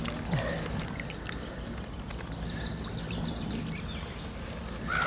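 Gentle lake-water sloshing and trickling as a carp is lowered into the shallows by hand and released. Small birds chirp in the background about two and a half to four and a half seconds in.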